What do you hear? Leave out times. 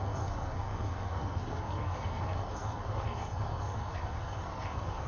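Outdoor insect chorus: a steady, high-pitched trill that runs on without a break.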